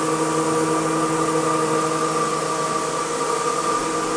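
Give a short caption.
Lagler TRIO three-disc planetary floor sander running on a hardwood floor: a steady motor hum of several tones over a loud hiss.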